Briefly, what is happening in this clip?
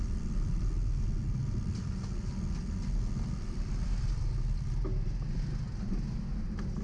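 Steady low rumble of a mountain bike rolling along a concrete street, with wind on the microphone of the bike-mounted camera. Motorcycle and tricycle engines mix in.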